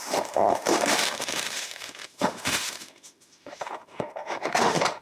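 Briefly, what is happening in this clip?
Foil trading-card packs and cardboard card boxes being handled and opened: irregular crinkling and tearing rustles with sharp clicks, broken by a few short pauses.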